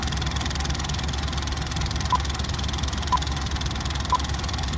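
Film projector clatter, a fast steady mechanical rattle, with short single-pitch countdown beeps once a second, three of them from a little over two seconds in.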